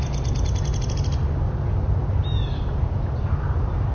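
A bird's fast, even trill in the first second or so, then a single short chirp, over a steady low background rumble.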